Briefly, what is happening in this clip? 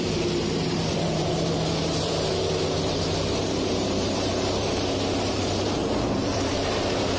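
Industrial shredding machinery running steadily while it shreds scrap into chips: a loud, constant mechanical drone over a steady low hum.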